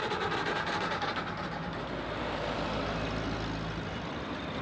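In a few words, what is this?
miniature train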